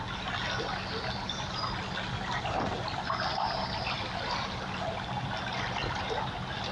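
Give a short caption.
Water trickling and bubbling with many small crackles.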